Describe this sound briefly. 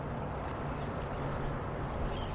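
Shimano Luvias 2500 spinning reel ticking fast and lightly as a hooked bream is wound in, over steady outdoor noise with a few short bird chirps.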